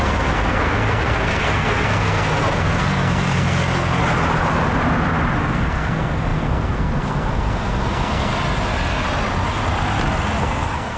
You will hear: various types of vehicles, large and small, car, trucks, bicycles, motorcycles, all of these at different speeds, light wind, horn, dog.
Región Andina, Colombia, 9 May 2021, 18:30